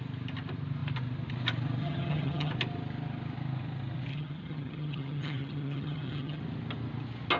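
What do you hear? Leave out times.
An engine running steadily.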